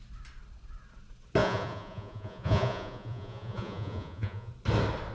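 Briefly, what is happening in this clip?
A metal game feeder's hopper being filled with shelled corn.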